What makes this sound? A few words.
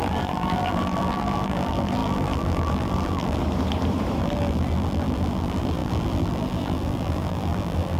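race car engines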